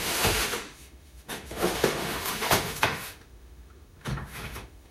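Cardboard shoe box and its paper stuffing being handled, as a sneaker is put back in and the box is moved aside. It comes as three bursts of rustling and scraping, the longest in the middle.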